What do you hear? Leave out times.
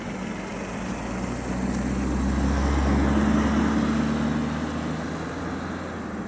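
Citroen C3 PureTech 110's 1.2-litre three-cylinder petrol engine running as the car drives slowly close by on a gravel track, with tyre noise.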